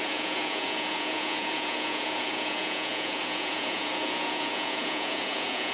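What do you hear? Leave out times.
Countertop blender running steadily at high speed, blending a vegetable shake.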